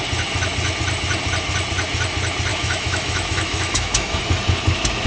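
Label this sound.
stationary engine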